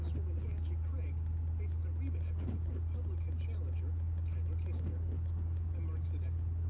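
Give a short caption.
Steady low drone of a car's engine and tyres on a wet freeway, heard inside the cabin, with a muffled voice talking over it.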